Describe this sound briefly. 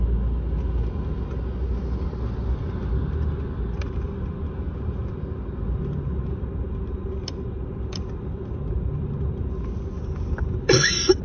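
Car cabin noise from a passenger seat: a steady low rumble of the car driving on the road.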